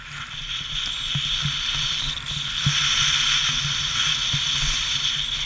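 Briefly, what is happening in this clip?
Wind buffeting a helmet or body-mounted camera microphone during a downhill ski run, with the hiss of edges sliding over packed snow.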